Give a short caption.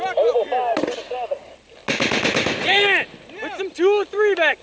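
Close-range gunfire from soldiers' rifles in a firefight.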